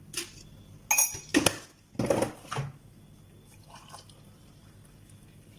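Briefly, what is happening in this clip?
Kitchen utensils and dishes being handled: a few separate knocks and clinks, a quiet pause.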